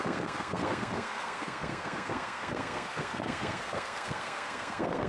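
Steady rushing noise with scattered crackles, from wind on the microphone and choppy river water, with a louder gust near the end.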